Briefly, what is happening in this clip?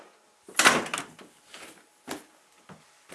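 Bags and luggage dropped and handled on a floor in a small room: a run of thumps, knocks and rustling.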